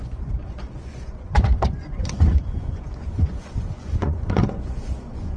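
Bow-mount trolling motor being stowed on a boat's front deck: several sharp metal clunks, the loudest about two seconds in, with wind rumbling on the microphone.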